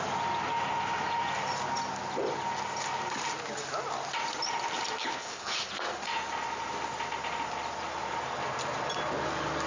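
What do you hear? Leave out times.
Saddled horse walking on a sand arena, its hoofbeats soft.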